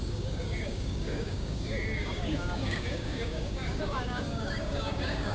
臺灣大學, Da'an District, Taipei City - The university campus at night
The university campus at night
25 July 2015, 18:58